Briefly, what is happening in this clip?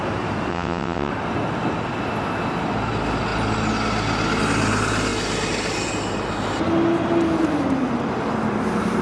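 Busy street traffic dominated by double-decker bus engines.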